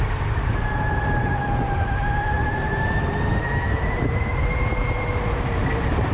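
Electric go-kart motor whining, its pitch slowly rising and falling as the kart speeds up and slows through the corners, over a steady low rumble of wind and track noise.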